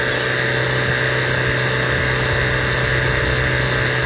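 HVAC vacuum pump running with a steady hum, evacuating an air-conditioning system early in the pull-down, while the vacuum is still in the thousands of microns and falling.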